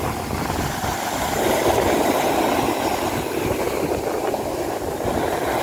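Wind blowing across the microphone, a steady low rumble, with small sea waves washing onto a sandy beach.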